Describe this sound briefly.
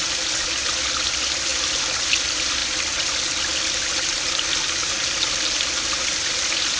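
A small stream pours over a low concrete weir into a shallow pool with steady splashing and babbling.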